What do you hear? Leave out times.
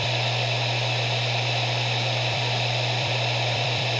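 Maxtor MaXLine Plus II 7200 RPM hard drive spinning steadily at speed: a constant whir over a steady low hum, with no seek clicks.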